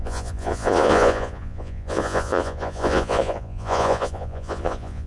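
Footsteps crunching and scraping on gravel in irregular bursts, the loudest about a second in.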